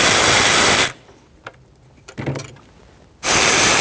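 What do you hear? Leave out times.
Power ratchet spinning out the four 10 mm bolts that hold a throttle body to the intake.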